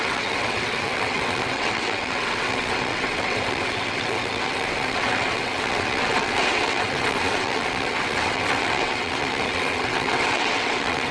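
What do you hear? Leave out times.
Steady wind rush on an action camera's built-in microphone, over the even drone of a Bajaj Pulsar NS200's single-cylinder engine cruising at highway speed.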